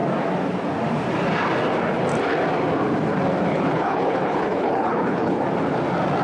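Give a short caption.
F-15 fighter jet's twin turbofan engines running loud and steady as the jet climbs away after takeoff, heard as a continuous jet roar.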